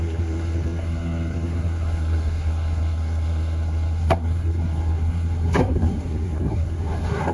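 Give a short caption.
Caterpillar 289 compact track loader's diesel engine running steadily as the machine lowers its bucket and moves across gravel.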